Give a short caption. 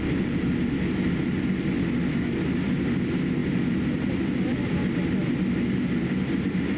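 Inside the cabin of a Boeing 787-8 taxiing: its GE GEnx engines running at taxi power, heard as a steady low hum and rushing noise with a faint high whine, unchanging throughout.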